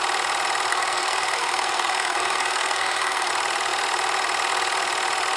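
Film projector running: a steady, fast mechanical clatter and whir with hiss, the sound of the Super 8 home movie being projected.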